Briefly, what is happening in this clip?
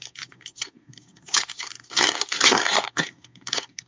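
A stack of trading cards thumbed through by hand, the cards sliding and flicking against one another in three bursts of rustling with scattered ticks between.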